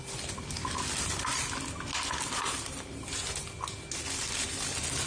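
Plastic sheet rustling and crinkling as a pressed rice-flour chekka is peeled off a hinged metal press, with a few sharp clicks and taps of metal on metal.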